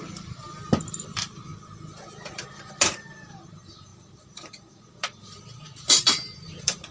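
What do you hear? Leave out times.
Scattered sharp clicks and taps of cable connectors and metal parts as the main board of an LED TV is unplugged and lifted off its sheet-metal chassis, over a steady low hum.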